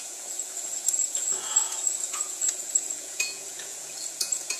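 Carrot sticks and ginger frying in a non-stick pan with a faint, steady sizzle, while light clinks and knocks of kitchenware come every so often.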